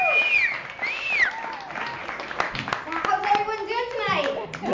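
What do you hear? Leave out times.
A small audience cheering: high whistles and whoops over scattered clapping, with shouted voices.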